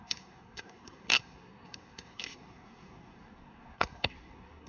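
Hand hoe chopping and scraping into dry, stony garden soil: a scatter of sharp clicks and knocks, with two loud strikes close together about four seconds in.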